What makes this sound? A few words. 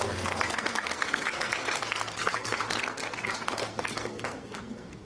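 applause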